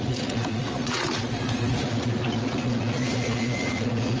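Steady low electrical hum with scattered clicks and rattles from a shopping cart and the groceries being handled in it, and a short rustle about a second in.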